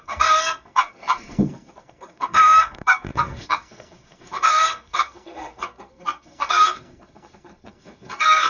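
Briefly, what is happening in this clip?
Chickens clucking.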